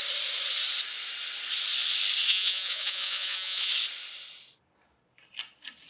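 Belt grinder grinding the end of a steel rod that is spun against the belt by a cordless drill, rounding it over: a steady loud hiss of metal grinding that drops for under a second about half a second in, then stops about three and a half seconds in and fades out. A few light metal clicks follow near the end.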